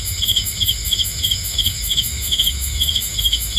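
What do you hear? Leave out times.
Night chorus of crickets and other insects.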